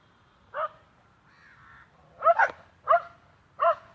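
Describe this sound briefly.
Crows cawing.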